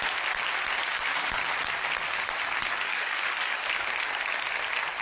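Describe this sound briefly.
Studio audience applauding, with some single sharp claps standing out.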